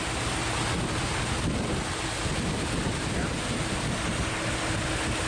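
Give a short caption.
Waterfall rushing: a loud, steady noise of falling white water.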